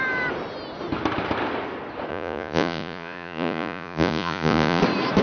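Fireworks display: aerial shells bursting with sharp bangs, one near the middle and several close together toward the end, over a continuous noisy din from the display.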